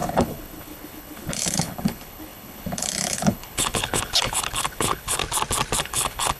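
Socket ratchet tightening a motorcycle engine's flywheel rotor nut: three short bursts of ratchet clicking, then rapid, even clicking from a little past halfway.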